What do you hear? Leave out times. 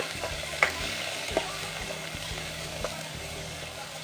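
Chopped onion, garlic, ginger and tomato sizzling as they are sautéed in an aluminium pot, with a spatula scraping and clicking against the pot as it stirs them.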